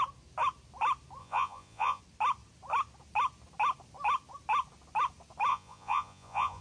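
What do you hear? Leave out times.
White-breasted waterhen call.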